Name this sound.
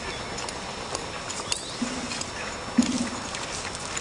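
birds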